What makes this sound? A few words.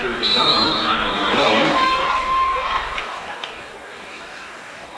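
voices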